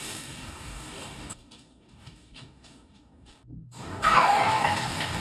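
Bathtub tap turned on, with water rushing from the spout into the tub from about three and a half seconds in, loud and steady. Before it there are only a soft hiss and scattered faint clicks.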